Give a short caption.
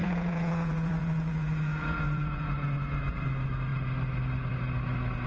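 Sports motorcycle engine heard from the bike itself at track speed.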